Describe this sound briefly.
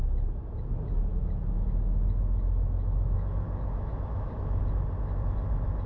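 Semi-truck diesel engine running, heard from inside the cab, its pitch shifting and briefly dipping a few times as the driver works through the gears of the manual transmission.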